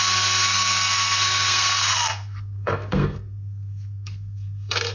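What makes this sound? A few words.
electric screwdriver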